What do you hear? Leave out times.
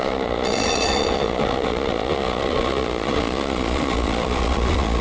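San Francisco Muni light rail trains in an underground station.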